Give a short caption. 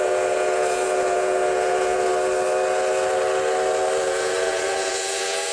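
Steam locomotive's chime whistle blown long and loud, several notes sounding together over a hiss of steam.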